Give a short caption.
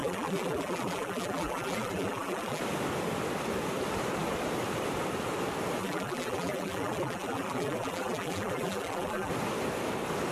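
River rapids: whitewater pouring over and around boulders in a steady, unbroken rush.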